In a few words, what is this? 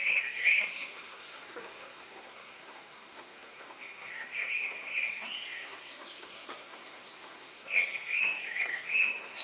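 hand mixer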